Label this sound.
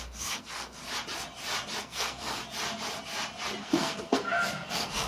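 paintbrush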